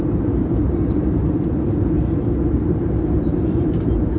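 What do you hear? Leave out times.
Airbus A321 cabin noise during the descent: the engines and airflow make a steady drone with a strong low hum. A few faint clicks sound over it.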